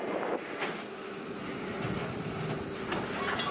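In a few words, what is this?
drilling rig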